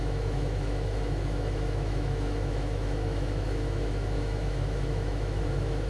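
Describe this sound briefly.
Ship's engine room machinery running steadily: a loud, unchanging low drone with a constant hum and a thin high whine over it.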